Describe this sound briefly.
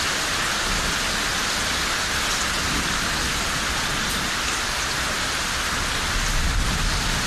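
Steady rain falling, an even hiss of many drops on a surface. Occasional low rumbles swell underneath.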